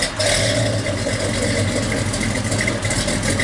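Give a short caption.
1970 Chevelle SS 396's big-block V8 running and being revved a couple of times.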